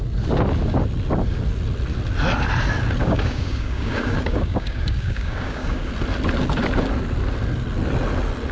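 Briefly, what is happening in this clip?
Wind buffeting the microphone of a bike-mounted camera while a mountain bike rides fast down dirt singletrack, with scattered clicks and knocks from the bike and tyres over rough ground.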